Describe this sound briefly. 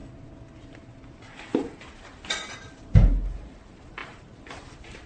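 Metal cookware and utensils being handled on a stovetop.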